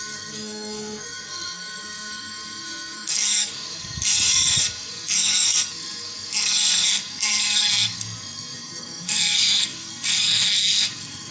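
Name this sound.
rotary tool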